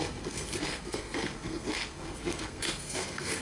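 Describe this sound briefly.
Close-miked crunching and crackling of crushed frozen ice being chewed and scooped with a wooden spoon from a bowl: a continuous run of sharp crunches.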